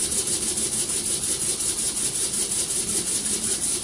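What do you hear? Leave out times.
Small home-built wobbler (oscillating-cylinder) engine running steadily on compressed air at about 5 psi: a rapid, even chuffing of exhaust air with a constant hiss. It runs nice and smooth.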